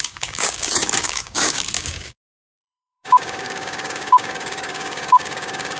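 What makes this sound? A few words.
plastic wrap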